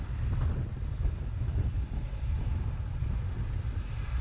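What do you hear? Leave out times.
Wind buffeting the microphone while riding along a road, a steady low rumble. Three cars pass with a rising and falling rush of tyre and engine noise.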